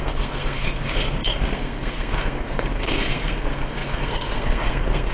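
Bare hand squishing and turning raw chicken pieces through wet spice paste in a steel bowl, marinating the meat, with one sharp click about one and a half seconds in.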